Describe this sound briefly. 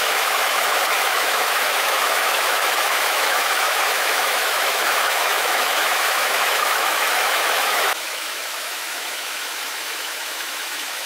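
Shallow rocky stream running.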